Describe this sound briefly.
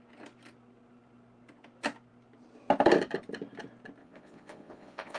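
Small metal latch hardware on a wooden sewing machine case being handled as the lid is pushed closed: a few separate sharp clicks.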